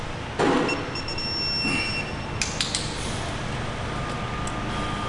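Hand tools clicking and knocking against an engine under reassembly, a few separate metal clicks over a steady low workshop rumble.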